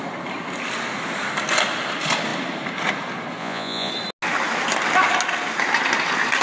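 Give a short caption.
Ice hockey skates carving and scraping on the ice, with sharp clacks of sticks striking pucks scattered throughout.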